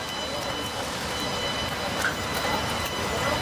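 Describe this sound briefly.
Charcoal grill fire crackling and kebab meat sizzling along a long open grill, a steady noisy hiss with scattered sharp cracks. Crowd chatter runs faintly underneath.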